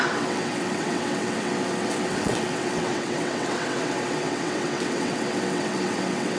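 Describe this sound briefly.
A steady low electric hum.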